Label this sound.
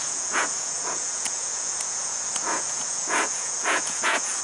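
bee smoker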